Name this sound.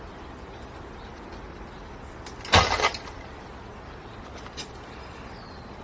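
knock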